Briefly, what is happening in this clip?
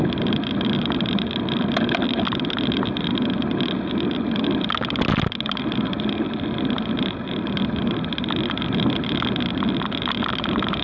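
Steady rumble of road and wind noise from a camera mounted on a bicycle climbing slowly uphill.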